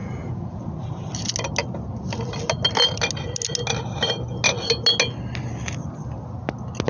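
A run of light glass clinks and taps, some ringing briefly, from glass votive candle holders knocking together. The clinks go on for about four seconds and a couple more come near the end, over a low steady hum.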